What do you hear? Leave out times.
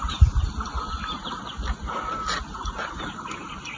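Birds chirping faintly in many short calls, over a low rumble.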